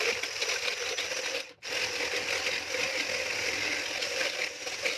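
Electric hand blender with a wire whisk attachment beating eggs, sugar and oil in a plastic jug: a steady motor whirr with the whisk rattling in the jug, cutting out for a moment just under two seconds in and then running on.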